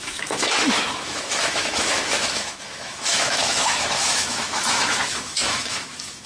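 Rustling and crackling of a diamond painting canvas's plastic-coated protective sheet being handled and smoothed by hand. It comes in three bursts with a few sharp crinkles.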